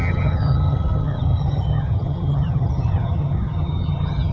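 Thin, distant whine of a small RC airplane's E-flite Park 370 electric motor, one tone of it dying away about a second in. Birds chirp and call throughout over a low rumble.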